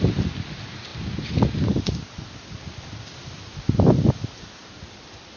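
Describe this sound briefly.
Mango tree leaves and branches rustling in four short bursts as someone climbs among them, over a steady outdoor hiss.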